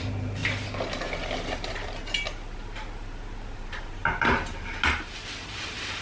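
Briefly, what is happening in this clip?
Stainless-steel colander and saucepan clanking as sliced apples are tipped into the pan and the colander is set down.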